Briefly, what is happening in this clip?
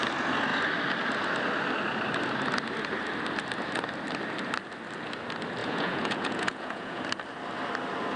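Street traffic noise.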